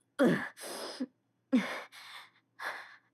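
A person's voice letting out a pained, falling 'ah', then a breathy sigh.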